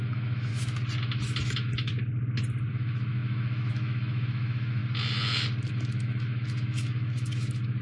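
A steady low hum with several even overtones, with light rustles and taps of stiff printed card sheets being handled. The clearest is a short sliding scrape a little past four and a half seconds in.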